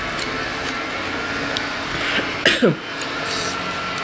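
A woman briefly clears her throat, a short sound falling in pitch in two quick pulses about two-thirds of the way in, over steady background noise.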